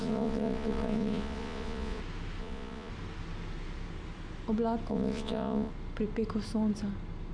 writing reading window, Karl Liebknecht Straße, Berlin, Germany - part 15